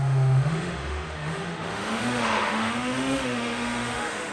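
BMW engine revving up hard, its pitch climbing over the first few seconds, with the hiss of a spinning tyre. Only one wheel breaks loose, the sign of an open differential that hasn't been welded.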